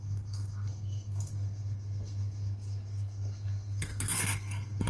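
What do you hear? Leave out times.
Metal fork clinking and scraping against a stainless steel bowl of fried noodles, in groups of sharp clinks, over a steady low hum.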